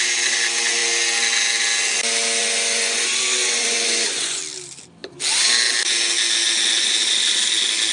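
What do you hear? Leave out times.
Corded electric jigsaw cutting through a thick wooden board, running in five or six stretches broken by short pauses.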